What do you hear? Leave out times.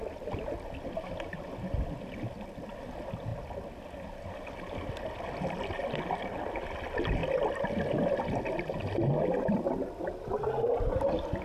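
Muffled underwater sound picked up by a camera below the surface: water moving and bubbling.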